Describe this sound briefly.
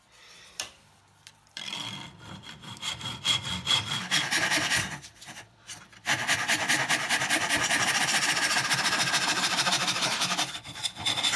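Hand file rasping a hand-carved rosewood saw handle in back-and-forth strokes, in several runs with short pauses between them.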